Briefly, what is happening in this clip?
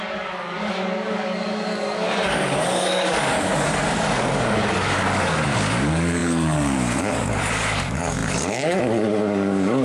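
Rally car engine driven hard.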